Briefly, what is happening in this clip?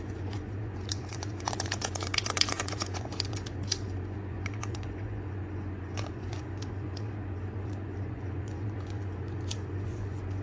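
A foil trading-card booster pack wrapper crinkles and rustles in the hands as it is torn open.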